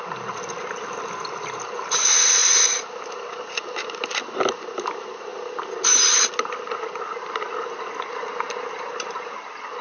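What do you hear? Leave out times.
Scuba diver breathing through a regulator underwater.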